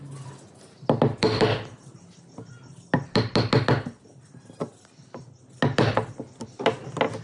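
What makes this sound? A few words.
sander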